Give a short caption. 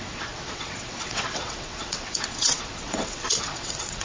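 Steel hobby blade cutting a photo-etched brass part free from its fret, giving a handful of small sharp clicks as the tabs give way.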